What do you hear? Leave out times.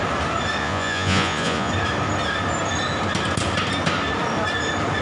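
Long steel chain conveyor of a rubber-glove production line running: a steady metallic clatter with short high squeals coming and going.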